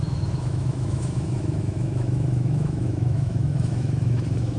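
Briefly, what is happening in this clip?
Low, steady motor-vehicle engine rumble, slowly growing louder, with a few faint clicks over it.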